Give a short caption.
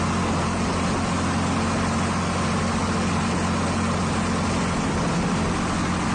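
Swaraj 855 FE tractor's three-cylinder diesel engine running steadily as the tractor drives along the road, heard close up from the driver's seat. There is a steady low hum and a steady higher whine.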